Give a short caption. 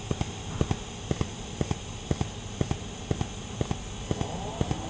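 Pulsed TIG welding arc.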